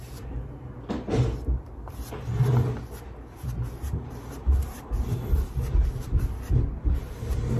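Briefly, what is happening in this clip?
A flat brush stroking matte medium over paper glued onto a canvas: soft, irregular scrubbing strokes with low bumps as the canvas is pressed.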